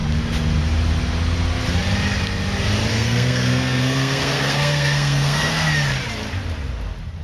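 Jeep Wrangler YJ engine revving hard as the Jeep drives up a slick mud trail, its tyres churning through the mud. The engine pitch climbs and holds high, then drops off about two-thirds of the way through and the sound fades as it goes past.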